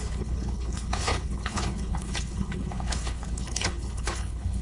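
Bare hand squishing and mixing rice with dal and paneer curry on a plate: soft wet squelches and scattered clicks of fingers against the plate, over a steady low hum.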